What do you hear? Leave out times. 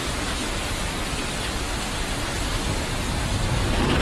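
Abstract soundscape of dense hiss over a heavy low rumble, like rain and rolling thunder. It fades in.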